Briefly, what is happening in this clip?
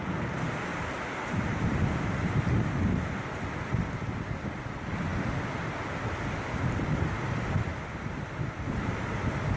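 Heavy rain pouring down steadily in a thunderstorm.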